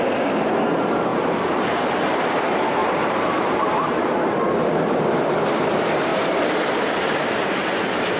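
Narrow-gauge steam train running along the track, a steady, loud noise of wheels and running gear on the rails.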